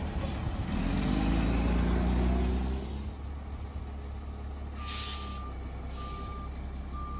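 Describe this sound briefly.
Mack LE garbage truck with a McNeilus Atlantic front-loader body and Curotto Can arm.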